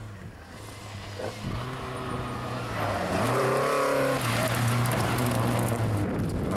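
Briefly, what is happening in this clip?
Historic rally car engines revving hard on a gravel stage, pitch climbing and dropping again and again through gear changes, with gravel scraping under the tyres.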